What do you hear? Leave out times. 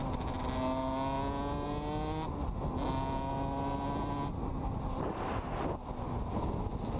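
Dirt bike engine running at speed, heard from on board, its revs climbing several times as it accelerates, with wind rushing over the microphone.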